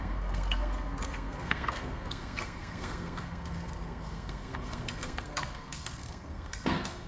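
Scattered light clicks and taps of a metal hand tool against the plastic fairing parts of a motorcycle being assembled, with one louder knock near the end.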